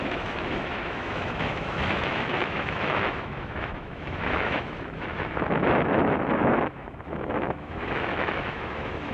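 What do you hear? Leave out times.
Motorcycle riding a rutted dirt forest track, heard mostly as rushing wind on the onboard camera's microphone.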